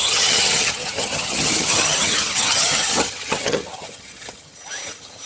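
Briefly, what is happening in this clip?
Radio-controlled monster truck's brushless electric motor whining in repeated bursts of throttle, tyres scrabbling on loose dirt. Several sharp knocks of the truck hitting the ground come through between the bursts.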